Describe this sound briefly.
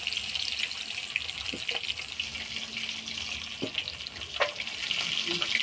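Pieces of fish frying in hot oil in a kadai: a steady sizzle with scattered crackles and pops.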